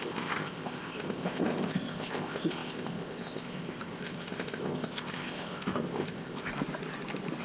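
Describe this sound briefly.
Water sloshing and trickling around a fishing kayak, with scattered light knocks and splashes.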